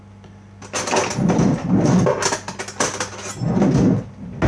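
Metal cutlery and kitchen utensils clinking and clattering as they are handled, an irregular run of knocks and rattles with a sharper knock near the end.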